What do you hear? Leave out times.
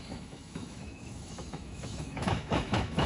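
Amtrak passenger cars rolling slowly in reverse over a railroad–streetcar diamond crossing.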